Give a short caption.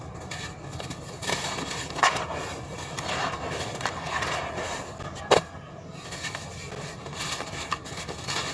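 Hands crushing and crumbling compacted lumps of dry red dirt into a plastic tub: a continuous gritty crunching and trickling of falling crumbs, with sharp cracks about half a dozen times as chunks snap apart.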